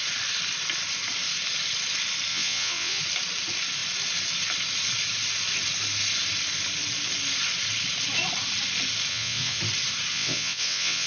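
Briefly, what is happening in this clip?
Marinated chicken pieces sizzling in hot oil in a frying pan, a steady hiss, while being fried until the meat turns from pink to white.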